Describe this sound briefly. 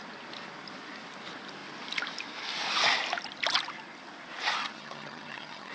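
Water sloshing and splashing as a tench is let out of a wet retention sack in the lake.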